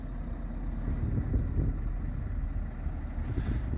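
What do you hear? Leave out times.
Heavy lorry diesel engines rumbling as trucks pull out and drive past.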